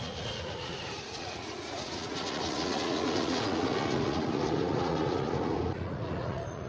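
Jet engines of display aircraft flying past: a rushing jet roar that swells about two seconds in, holds for a few seconds, then eases before building again near the end, with a faint whine falling in pitch early on.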